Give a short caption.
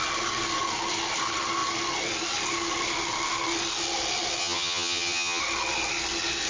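Electric toothbrush humming steadily as it brushes the molars, with a scratchy scrubbing noise over the hum.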